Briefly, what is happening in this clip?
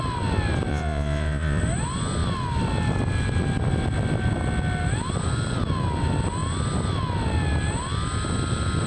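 Brushless electric motor and propeller of a FunJet foam RC plane whining, heard from its onboard camera over a heavy rush of wind.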